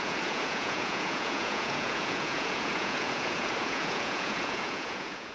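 Shallow river rushing over rocks through rapids: a steady rush of water that cuts in suddenly and fades out near the end.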